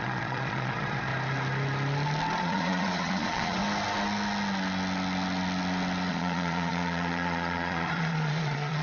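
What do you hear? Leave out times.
Quad (ATV) engine heard onboard while riding.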